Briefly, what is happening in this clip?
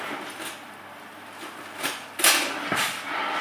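Kitchen handling noises out of view.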